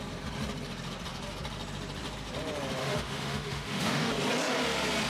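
Vehicle engine running and revving, getting louder about three and a half seconds in, with voices.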